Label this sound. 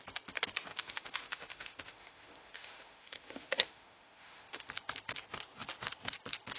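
paint brush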